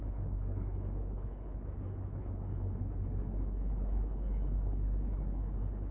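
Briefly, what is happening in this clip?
Steady low rumble of expressway traffic and heavy vehicles.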